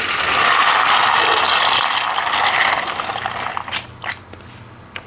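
Battery-powered Trackmaster toy train engine running along plastic track, its motor and wheels making a steady mechanical noise that dies away about three seconds in, followed by a few light clicks.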